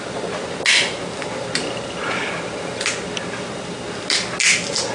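Oven-baked chicken leg bone cracking in the jaws of pliers: a series of sharp snaps, the loudest about a second in and a quick run of three near the end, as the cooked bone splits into sharp shards.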